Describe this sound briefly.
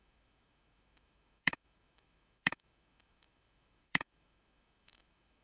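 Computer mouse clicks.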